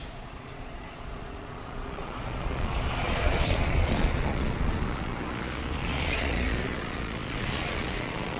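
Street traffic noise that swells as a motor vehicle passes close by about three and a half seconds in. From then on a vehicle engine runs steadily nearby.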